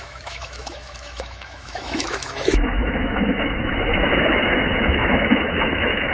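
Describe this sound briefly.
Shallow river water splashing and sloshing around someone wading and jabbing a bamboo fishing spear into it.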